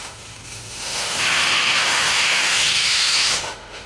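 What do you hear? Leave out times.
Protective plastic film being peeled off the tempered-glass side panel of an NZXT H710 PC case.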